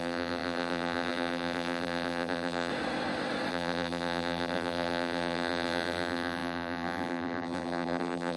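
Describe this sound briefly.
Radio-controlled model wheel loader and trucks running: a steady engine-like drone of several layered tones, with motor whines rising and falling in pitch.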